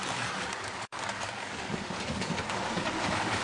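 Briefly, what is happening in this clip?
OO gauge model trains running on the layout track: a steady whirr and rattle of motors and wheels on the rails, broken by three momentary gaps.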